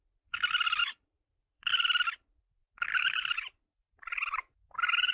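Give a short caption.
Asian palm civet calls.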